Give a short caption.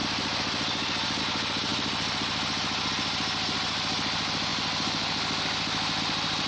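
Band sawmill running, its blade cutting lengthwise through a large damar (Agathis) log: a steady, loud cutting noise over the machine's low hum.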